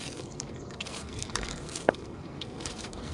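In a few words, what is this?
outdoor ambience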